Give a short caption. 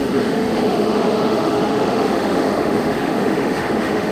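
Handheld gas blowtorch burning with a steady roaring hiss while it scorches a wooden test piece.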